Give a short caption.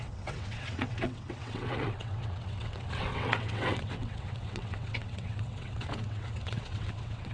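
A steak sizzling on a wire grill over burning charcoal, with the coals crackling and a few sharp clicks of metal tongs.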